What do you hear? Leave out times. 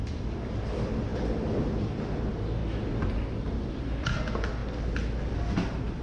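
Leitner detachable six-seat chairlift machinery running.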